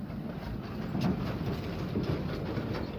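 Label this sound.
truck engine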